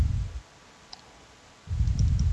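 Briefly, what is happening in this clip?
Computer mouse clicking a few faint times.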